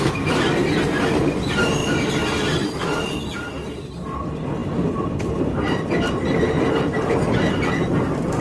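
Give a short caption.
Jungle-line train running on metre-gauge track.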